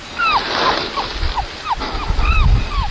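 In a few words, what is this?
animal call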